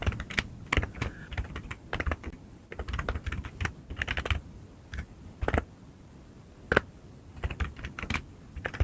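Keyboard typing: faint, irregular runs of key clicks, thinning out for a couple of seconds midway before picking up again.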